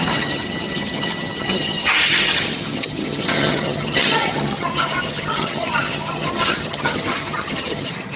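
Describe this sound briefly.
Masking tape being handled and pressed on with rubbing and crinkling.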